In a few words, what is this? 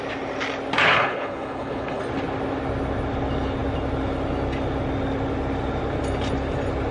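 power tool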